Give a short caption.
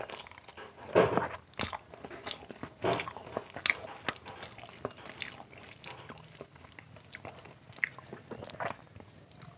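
A person eating rice and mutton curry by hand: wet chewing and mouth smacks in many short, irregular clicks.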